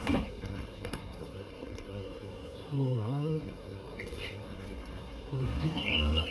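Tame sooty-headed bulbul (kutilang) giving a short high call about halfway through, then a rapid run of short chirps near the end. Two sharp clicks come just under half a second in.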